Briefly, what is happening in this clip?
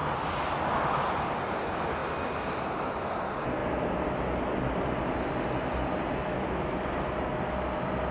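Boeing 737-800 jet airliner's CFM56 engines running loud with a thin steady whine.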